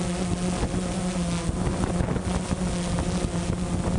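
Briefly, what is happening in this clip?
DJI Phantom 2 quadcopter's four electric motors and propellers buzzing in flight, a steady hum whose pitch wavers a little, with wind rushing over the onboard microphone.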